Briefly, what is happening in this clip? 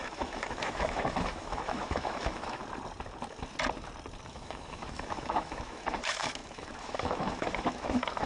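Mountain bike descending rocky singletrack: tyres crunching over loose stones and rock, with the bike rattling and knocking continuously.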